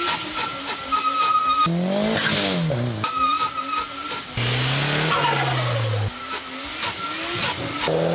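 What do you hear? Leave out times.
Turbocharged performance cars revving hard in a string of short clips, the engine pitch sweeping up and down with each rev. Tyre squeal comes from a burnout.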